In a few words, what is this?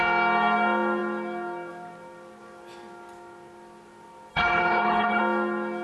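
bell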